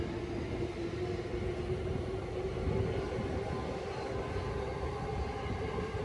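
Keihin-Tohoku Line E233-1000 series electric train moving alongside on the next track: a steady rumble of wheels on rail with a motor whine that rises slowly in pitch and dips near the end.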